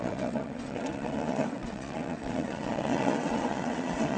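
Gas burner running steadily under a large pot of boiling crawfish, a continuous even noise.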